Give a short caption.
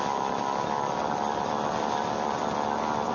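Freshly repaired petrol two-stroke chainsaw engine running steadily at an even speed, with its silencer not yet fitted. It runs well after the starting-problem repair.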